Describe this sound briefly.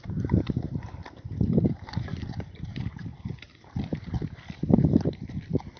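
Dogs gnawing and crunching raw wild boar bones.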